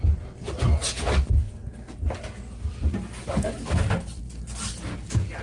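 Irregular knocks and thumps from a heavy aquarium stand being carried and shifted through a narrow stairwell, with heavy steps on the stairs.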